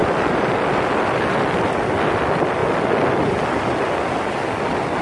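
Ocean surf breaking and washing up the sand in a steady rush, with wind buffeting the phone's microphone.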